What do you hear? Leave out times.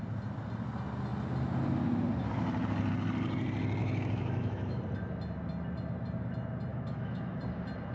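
Diesel freight locomotives approaching a grade crossing.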